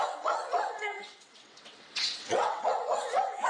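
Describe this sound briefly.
Dogs barking and yipping in quick runs of sharp barks.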